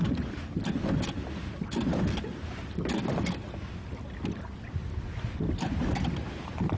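Small outboard motor being pull-started over and over without catching: about six short, sharp rattles of the recoil starter, mostly in pairs, with a pause in the middle, over wind noise.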